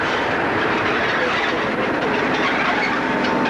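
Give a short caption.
Train hauled by Class 37 diesel locomotive 37705 running slowly over pointwork, heard from an open window alongside it: wheels clicking and clattering over joints and crossings under a steady rush of running noise.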